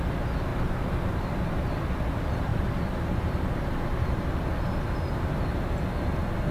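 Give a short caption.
Steady low rumble of a large ship and its electric towing locomotives moving through a canal lock, with a few faint steady high-pitched tones.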